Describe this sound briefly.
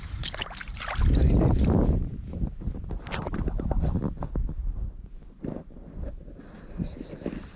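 Footsteps squelching and splashing through wet mud and puddles on a trail, in uneven steps.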